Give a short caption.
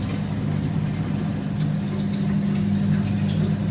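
Miele G 4203 SC dishwasher running mid-cycle: a steady low pump hum with water spraying and splashing inside the tub.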